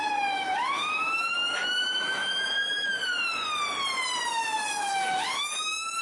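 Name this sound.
siren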